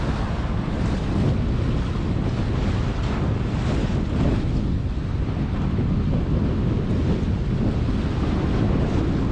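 Wind buffeting the microphone over the steady rush of choppy sea water. The wind rumble is the loudest part.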